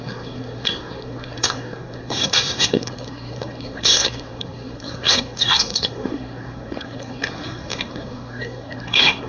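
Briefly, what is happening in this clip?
Close-up eating sounds: cooked Dungeness crab shell being cracked and picked apart, and crab meat chewed. Irregular short cracks and crunches, with a faint steady hum underneath.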